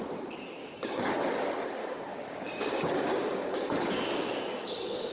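Squash ball being struck by racquets and smacking off the court walls, several sharp hits a second or two apart, each ringing on in the echo of the enclosed court.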